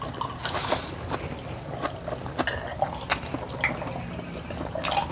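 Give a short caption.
Close-miked mukbang eating and drinking sounds: gulps of soft drink from a glass mug and wet mouth and hand sounds, with scattered short clicks and taps.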